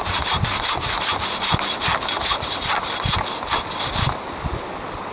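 Folding pruning saw cutting through a thin tree trunk in quick, even back-and-forth strokes, stopping about four seconds in.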